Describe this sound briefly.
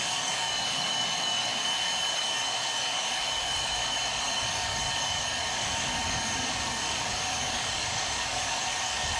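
Magnetic drill (mag drill) running under load as it cuts a hole through steel, a steady high motor whine over a constant cutting noise.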